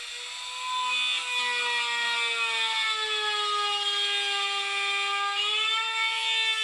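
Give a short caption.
Trim router with a flush-trim bit running at a steady high whine, cutting through the laminated, painted surfboard deck to open the hole over a Tuttle box.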